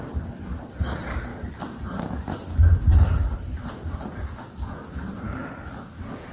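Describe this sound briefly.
Horse's hoofbeats on the sand footing of an indoor arena as it moves along at an easy pace.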